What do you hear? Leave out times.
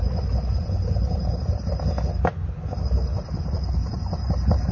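Steady low background rumble with faint high steady tones over it, and a few light scratchy ticks as a wooden stick rubs polishing paste over a coin clamped in a metal holder.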